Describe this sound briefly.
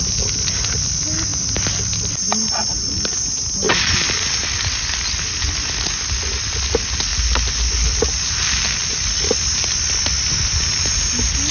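A steady high-pitched insect chorus.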